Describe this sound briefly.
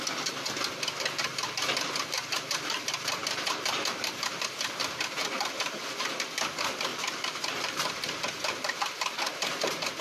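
A spoon beating eggs in a small ceramic bowl.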